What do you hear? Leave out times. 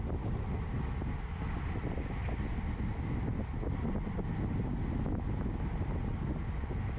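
Steady wind rush on an action camera's microphone, with tyre and road rumble, on a road bike riding at about 30 mph in a racing bunch.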